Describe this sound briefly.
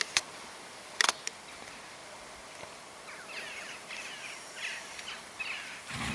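Birds chirping and calling in an open field, with many short high chirps scattered throughout.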